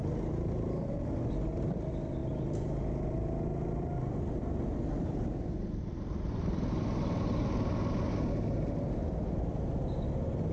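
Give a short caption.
Onboard sound of an indoor go-kart being driven round the track, its motor's pitch rising and falling with speed through the corners, over a heavy low rumble.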